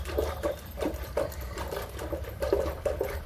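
Buttermilk sloshing and splashing in a vessel in short, irregular splashes, over a low steady hum.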